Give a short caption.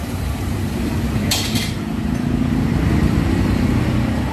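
Food stall at work: repeated sharp clinks of metal utensils against pots and bowls over a steady low rumble of street traffic.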